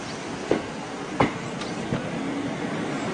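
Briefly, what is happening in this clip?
Electric commuter train moving past along the platform, its running noise slowly getting louder.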